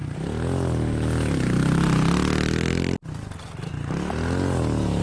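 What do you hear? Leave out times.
Honda CRF110 pit bike's small single-cylinder four-stroke engine revving up and down repeatedly while being ridden on dirt and up a hill.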